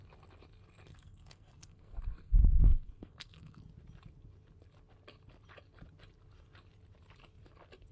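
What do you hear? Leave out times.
Close-miked chewing of a soft steamed meatball, with many small wet mouth clicks. Several dull low thumps come through it.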